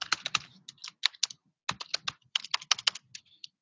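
Typing on a computer keyboard: quick keystrokes in short runs with brief pauses between them.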